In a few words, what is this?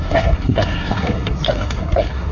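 coolant gurgling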